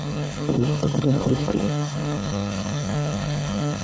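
Steady electrical mains hum from the microphone and PA system. About a second in comes a short cluster of faint, muffled sounds close to the microphone.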